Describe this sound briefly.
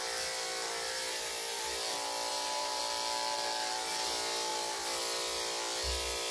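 Corded electric dog clippers running with a steady motor buzz as they are worked through a puppy's coat.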